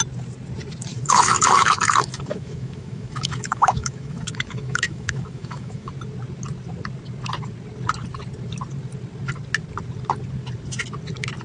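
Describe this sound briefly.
Slime ingredients going into a cut-glass bowl.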